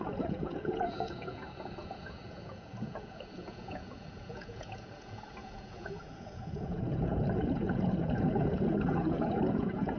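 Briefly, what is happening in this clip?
Scuba regulator breathing heard underwater: three long bubbling bursts of exhaled air, with quieter stretches between them.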